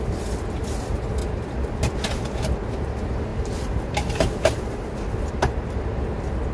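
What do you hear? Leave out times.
Wood campfire crackling.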